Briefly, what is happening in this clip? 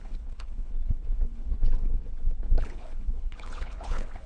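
Hooked smallmouth bass thrashing at the surface beside a kayak: several short splashes.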